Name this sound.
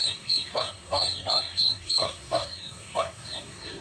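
duckling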